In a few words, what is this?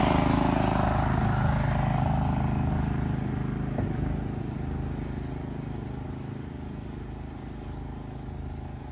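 snowblower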